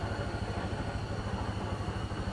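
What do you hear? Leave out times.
Steady low mechanical hum with a faint high whine over it, unchanging throughout.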